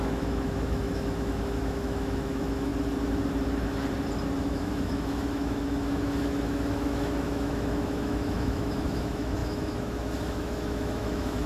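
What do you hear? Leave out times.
Optare Solo M920 midibus heard from inside while driving: a steady engine and drivetrain drone with a whine over road rumble.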